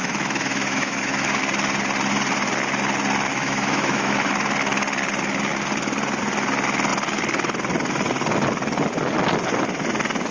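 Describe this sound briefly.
Airbus AS350 AStar helicopter running on the pad, its turbine and main rotor making a steady hum.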